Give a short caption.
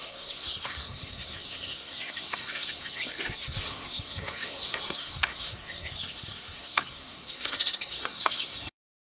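Many small birds chirping and calling in a dense, continuous chorus.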